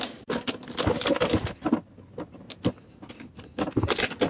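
Clear hard-plastic packaging being handled and pried open: irregular clicks and crackles, thinning to a few isolated clicks midway before picking up again near the end.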